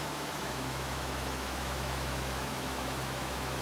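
Fast mountain river rushing over boulders: a steady rush of white water.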